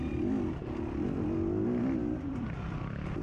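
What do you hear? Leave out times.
Dirt bike engine revving up and down over and over, its pitch climbing and dropping in quick swells as the throttle is worked and gears change.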